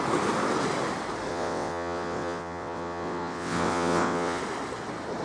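Small waves breaking and washing up a sandy shore, swelling about a second in and again near four seconds, with wind rumbling on the microphone.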